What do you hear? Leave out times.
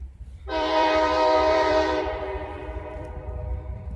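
Diesel locomotive air horn sounding for a grade crossing: two long chord blasts.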